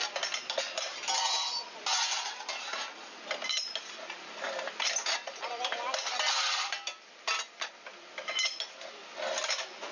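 Hand-lever shear cutting steel sheet, with the loose plates clanking as they are handled: a run of sharp metallic clanks and clinks, with a couple of longer scraping stretches.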